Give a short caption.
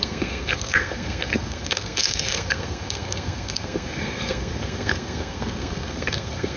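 A person chewing and biting a Hot Pocket, heard up close: soft crunches and wet mouth clicks scattered throughout.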